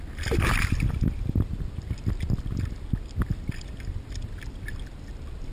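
Water splashing about half a second in as a released pike kicks free of the hand in shallow water, followed by small sloshes and soft bumps near the microphone.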